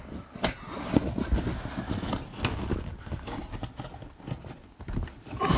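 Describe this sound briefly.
Fabric pop-up hunting blind being popped open and its spreader poles fitted: rustling of fabric with irregular clicks and knocks as the poles are set and locked in place.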